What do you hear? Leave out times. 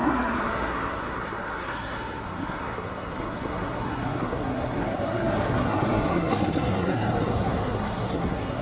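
Convoy of lorries driving past one after another, each passing as a swell of engine noise and tyre hiss on the wet road.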